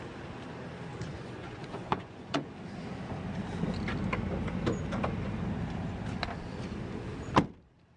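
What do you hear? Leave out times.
Van's driver door being handled over a steady low rumble: scattered clicks and knocks.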